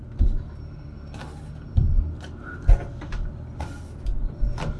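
Irregular knocks and thumps as a wooden roof-vent frame is handled and pressed up against the inside of a van's metal roof, with a quick cluster of knocks near the end.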